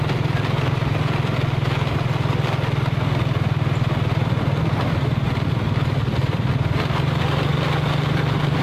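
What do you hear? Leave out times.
Vehicle engine running steadily at road speed, a constant low hum under rough road and wind noise.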